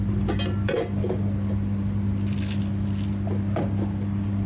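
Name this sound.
spoon and bowl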